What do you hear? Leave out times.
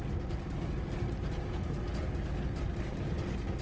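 Car driving over a snow-covered road, heard from inside the cabin: steady engine and tyre rumble, with a few short knocks along the way.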